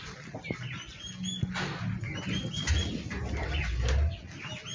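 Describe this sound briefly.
Turkey poults peeping: many short, high chirps scattered throughout, some sliding in pitch, with occasional clicks and two brief low rumbles.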